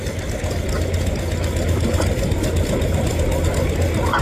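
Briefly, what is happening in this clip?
Antique engine running steadily with a low rumble.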